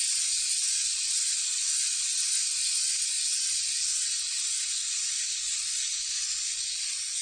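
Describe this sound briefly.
Wind-up toy's clockwork mechanism whirring as it runs.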